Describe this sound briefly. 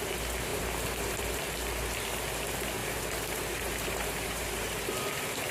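Light rain falling outside a window: a faint, steady patter with scattered drips.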